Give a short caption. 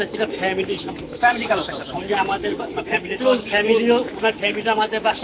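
Domestic pigeons cooing steadily in the lofts, under men talking in Bengali; the talk is the loudest thing throughout.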